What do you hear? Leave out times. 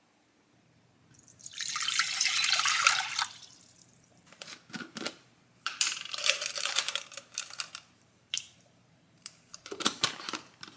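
Kitchen prep sounds of utensils and glassware clinking.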